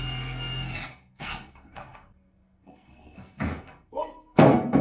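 Cordless drill-driver whirring for about a second as it drives into the trunking and timber wall, then stopping. A few short knocks follow, and a loud thump comes near the end.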